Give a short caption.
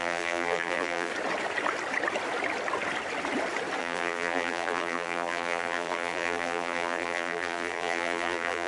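River current trickling and splashing around stones at the water's edge, a steady, even flow with no pauses.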